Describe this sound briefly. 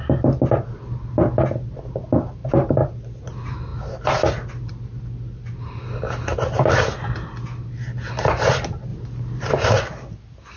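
Bell pepper being pulled apart and cleaned by hand, with faint crackling of the flesh.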